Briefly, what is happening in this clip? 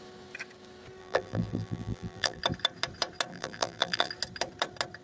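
Stick (shielded metal arc) welding with a 6013 electrode at about 130 amps.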